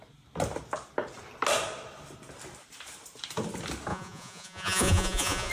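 Plastic bottles and jars knocking and clicking as they are picked up off a table, with one sharp knock about one and a half seconds in. About four and a half seconds in, a louder rush of bumping and rubbing as a door is pushed open.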